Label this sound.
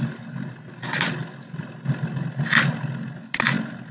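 mouse click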